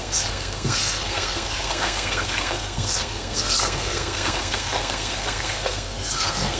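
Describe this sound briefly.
Spice masala sizzling in hot oil in a wok.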